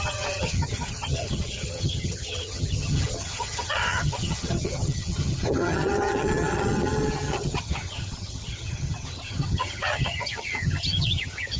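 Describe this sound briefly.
Farmyard chickens.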